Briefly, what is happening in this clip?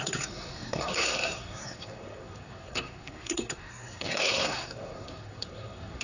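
Steel spoon clinking against a glass jar and a metal pan as mango pickle is spooned from the pan into the jar.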